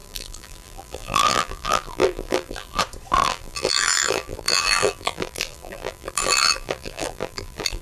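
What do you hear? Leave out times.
Close-miked eating of frosted vanilla loaf cake.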